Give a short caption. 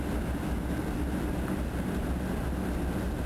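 Tugboat horns sounding short blasts over a steady low rumble.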